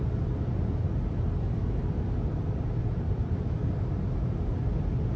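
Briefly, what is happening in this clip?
Steady road and tyre rumble with engine noise inside a car's cabin while driving at highway speed.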